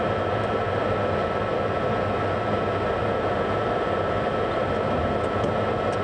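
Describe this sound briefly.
Steady in-flight noise heard inside a Boeing 707-329C: its four Pratt & Whitney JT3D turbofans running and air rushing past the fuselage, an even rushing hiss with a faint steady whine above it.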